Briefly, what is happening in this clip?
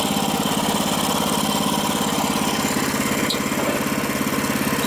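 Small gasoline engine of a Woodland Mills HM130MAX band sawmill running steadily.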